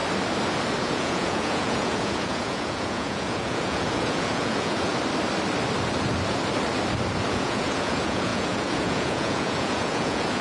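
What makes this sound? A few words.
stream rapids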